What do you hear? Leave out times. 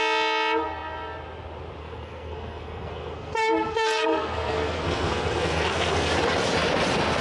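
WDM3D diesel locomotive sounding its sharp horn.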